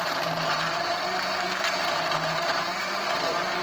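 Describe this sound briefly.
Electric countertop blender running steadily, its motor churning a milky fruit smoothie with crushed ice.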